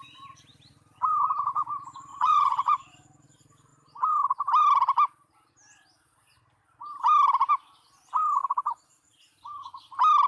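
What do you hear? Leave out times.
Zebra dove (perkutut) cooing.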